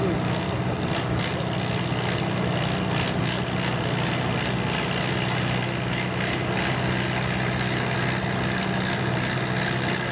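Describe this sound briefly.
Farmall M tractor's engine running steadily under load as it pulls a weight-transfer sled at slow speed.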